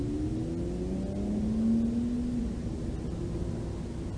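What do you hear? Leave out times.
A distant motor vehicle's engine accelerating.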